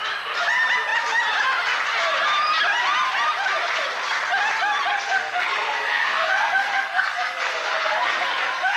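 A room full of people laughing together, many overlapping voices, loud and sustained.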